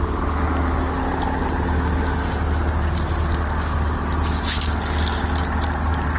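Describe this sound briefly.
Ponies chewing and crunching food off the ground, heard as scattered faint clicks, over a steady low rumble.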